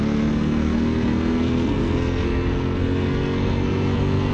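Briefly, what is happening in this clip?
Briggs & Stratton LO206 kart engine, a single-cylinder four-stroke, running under racing load.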